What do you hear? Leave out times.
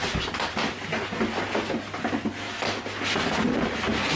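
Cardboard box being handled during unboxing: irregular knocks, scrapes and rustles as the box flaps are folded back and the packed contents are moved about, over a steady low hum.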